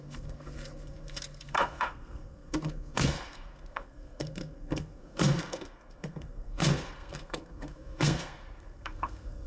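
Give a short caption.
Porter-Cable DA250C pneumatic angled brad nailer firing brads into wooden soffit boards overhead.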